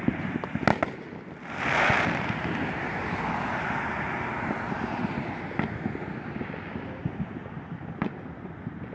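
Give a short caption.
Fireworks going off: scattered bangs and pops, at times several in quick succession, over steady background noise.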